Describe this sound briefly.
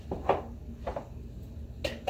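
Scattered light clicks and taps of spice jars and their lids being handled on a kitchen counter: a seasoning shaker's cap and a glass jar of pimento seeds.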